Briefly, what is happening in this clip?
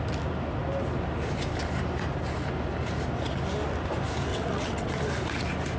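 Hands handling cardboard packaging, a paper leaflet and a plastic charging cable: scattered light clicks, taps and paper rustles.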